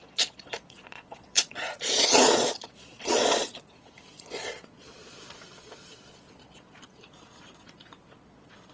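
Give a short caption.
A person eating jajangmyeon (black bean noodles): scattered wet chewing clicks and mouth smacks.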